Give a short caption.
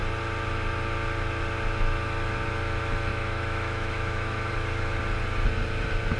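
Motorboat engine running steadily at speed while towing a water-skier, a droning hum over the rush of the wake.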